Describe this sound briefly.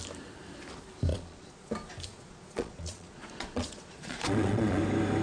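Soft taps and light knocks as slices of firm tofu are laid into a small paper-lined stainless steel pot, a handful of separate touches.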